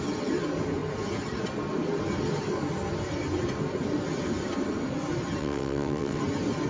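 Metal lathe running steadily, spinning a bladed forage harvester rotor, with a hand-held tool scraping against the turning steel disc.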